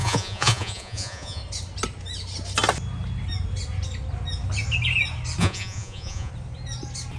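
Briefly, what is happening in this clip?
Birds chirping.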